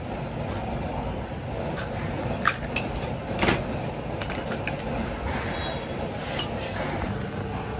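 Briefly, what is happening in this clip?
Shellfish shells clicking and clacking at irregular intervals as they are handled, opened with kitchen scissors and set down on a plastic cutting board.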